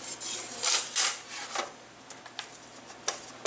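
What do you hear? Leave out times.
A cloth wiping the glass of a picture frame clean with rubbing alcohol: irregular short rubbing strokes and squeaks, with the odd knock as the frame is handled on the countertop.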